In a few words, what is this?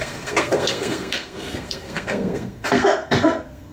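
cough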